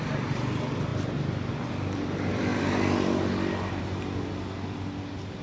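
A motor vehicle's engine running steadily, growing louder to a peak about three seconds in and then fading as it passes by.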